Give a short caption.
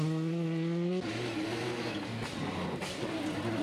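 Rally cars driven flat out on a gravel stage.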